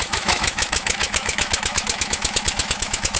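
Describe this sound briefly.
An engine running steadily close by, a fast even beat.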